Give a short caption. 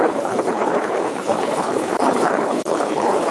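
Rough sea surf breaking on rocks, with wind buffeting the microphone: a steady rushing noise, broken by two brief dropouts late on.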